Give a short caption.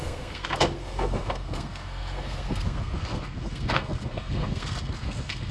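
Irregular clanks and knocks of a folding metal step being set out at a truck's passenger door, over a steady low rumble.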